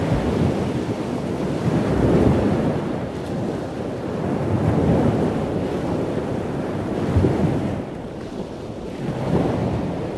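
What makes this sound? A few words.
sea waves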